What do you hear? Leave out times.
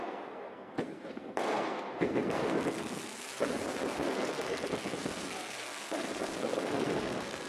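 Fireworks display shells bursting overhead.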